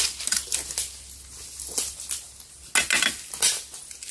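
Dry bamboo leaves and twigs rustling and crackling as they are handled and pushed aside, with a short cluster of sharper cracks about three seconds in.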